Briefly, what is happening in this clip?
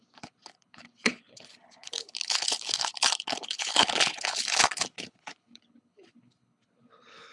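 A foil hockey card pack wrapper being torn open by hand.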